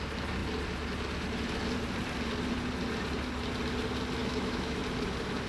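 Diesel engine of a T-150 wheeled tractor loader idling steadily, a constant low rumble with a steady hum.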